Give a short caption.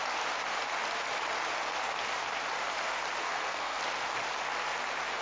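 Audience applauding steadily.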